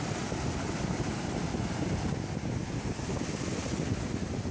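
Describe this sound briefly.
Breaking surf washing and hissing in the shallows, with wind buffeting the microphone.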